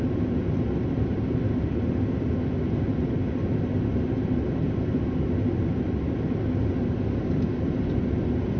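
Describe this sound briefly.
Steady low rumble of a car heard from inside its cabin, the engine idling while stopped at a light.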